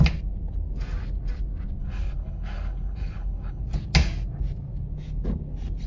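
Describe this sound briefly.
Kitchen knife cutting white radish on a round wooden chopping board: a run of short crisp cuts.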